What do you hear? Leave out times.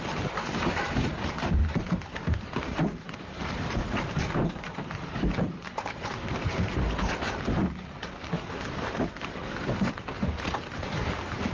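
Hail and heavy rain pelting a car, a dense, irregular rattle of hard hits over a steady rush of rain, with low thuds throughout.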